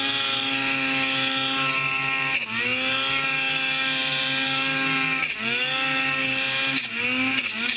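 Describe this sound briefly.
Turbocharged Ski-Doo XM snowmobile's two-stroke engine, heard from the rider's seat: running at part throttle with its pitch rising and falling.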